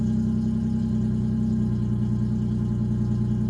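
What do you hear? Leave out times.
Ford Ranger's 3.0 L V6 running on newly fitted JBA headers.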